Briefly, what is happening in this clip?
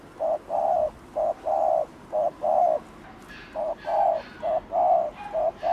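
Spotted dove giving its rapid 'gù' bowing coo.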